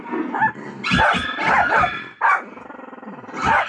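Dogs barking in several short bursts: a pet dog barking back at dogs barking on a television.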